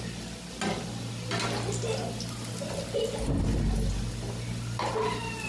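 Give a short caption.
Minced-meat burger patties shallow-frying in oil in a steel frying pan, sizzling with scattered crackles and pops.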